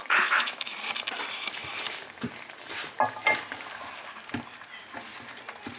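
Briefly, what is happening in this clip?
Metal spatula scraping and clanking against a metal pan in irregular strokes as lamb, onions and tomatoes are stirred. A faint steady sizzle of the meat frying runs underneath.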